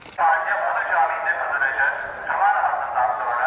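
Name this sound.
voice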